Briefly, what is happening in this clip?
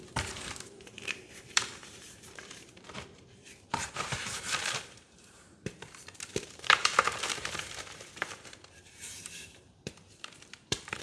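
Hands crushing and crumbling soft, dusty reformed gym chalk: irregular soft crunches and crumbling rustles.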